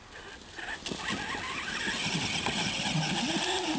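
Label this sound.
RC truck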